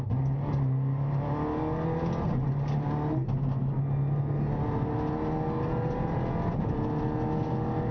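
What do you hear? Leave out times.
Rally car's engine driven hard, heard from inside the cockpit. Its pitch climbs again and again as the car accelerates and drops back at each gear change, over a constant rush of tyre and road noise.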